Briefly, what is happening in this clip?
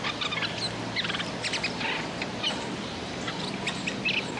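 Bulbul giving many short, scattered chirps and call notes, some in quick runs, over a steady background hiss.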